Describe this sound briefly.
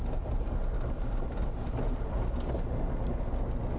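Vehicle driving, heard from inside the cabin: a steady low engine and road rumble, with faint crackles of tyres rolling over a gravel drive.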